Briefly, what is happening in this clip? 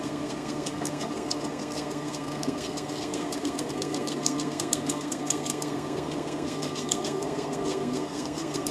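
A spoon scraping the seeds and pulp out of a halved yellow melon: many quick, sharp scrapes in runs.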